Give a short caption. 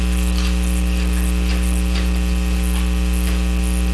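Steady electrical mains hum.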